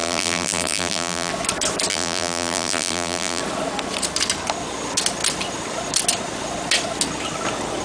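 Kuri Kuri Bōzu chestnut peeler, a scissor-action tool with a serrated gripping blade and a cutting blade, snipping away a chestnut's hard outer shell together with its inner skin. It makes sharp, irregular clicks and crackles, several in quick clusters, with short pauses between cuts.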